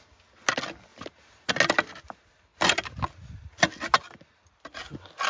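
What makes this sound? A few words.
pick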